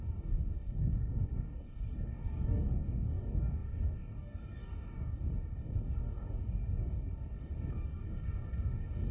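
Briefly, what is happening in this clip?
Several two-tone emergency-vehicle sirens sounding at once, their alternating notes overlapping out of step, over a heavy low rumble.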